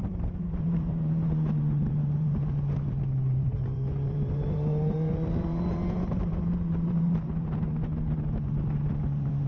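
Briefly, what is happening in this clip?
Motorcycle engine heard from onboard at track speed, with heavy wind rush.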